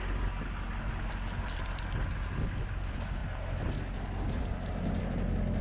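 The M1008 CUCV's 6.2-litre diesel V8 idling steadily, with scattered footsteps crunching on gravel.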